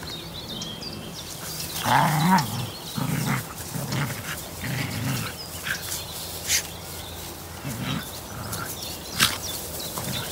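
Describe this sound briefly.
Dogs playing rough in grass.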